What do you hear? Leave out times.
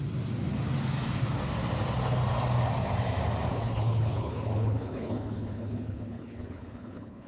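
Fokker 50's twin turboprop engines passing along the runway: a steady propeller drone with a high turbine whine.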